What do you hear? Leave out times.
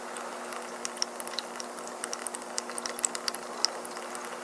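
Water trickling and splashing down the steps of a resin rock-face tabletop fountain, with many irregular small drips and plinks over a steady wash and a faint steady hum underneath.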